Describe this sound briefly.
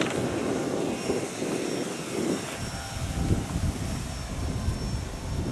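The motor and propeller of a QRP Smile-400 radio-controlled seaplane whine high.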